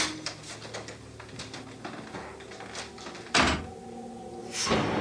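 A run of light clicks and knocks, then a door shutting with a loud knock about three seconds in. Near the end a sustained, steady sound swells in.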